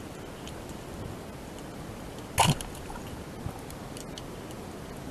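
A single sharp shot from a band-powered wooden speargun (Matador Fuoco) underwater, about two and a half seconds in, with a short ringing tail. Faint scattered crackling of the sea sounds around it.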